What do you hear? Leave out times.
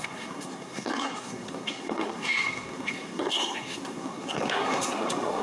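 Tennis rally on a hard court.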